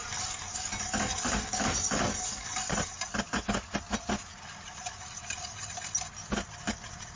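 Wire whisk stirring warm milk in a stainless steel pan, clicking and scraping against the metal in a quick run of strokes. The clicks thin out partway through, with one sharp knock near the end. The milk is being stirred to dissolve sugar and gelatin without lumps.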